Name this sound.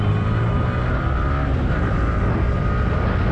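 motorcycle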